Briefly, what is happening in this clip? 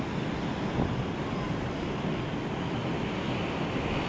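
Boeing 737-400 jet engines heard from a distance as the airliner approaches and touches down. The sound is a steady rush that grows a little louder.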